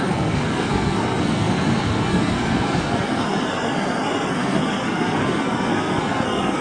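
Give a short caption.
Water pouring over a dam weir, the dam overflowing after 135 mm of rain: a loud, steady rushing of falling water.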